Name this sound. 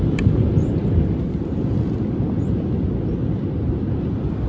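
outdoor ambience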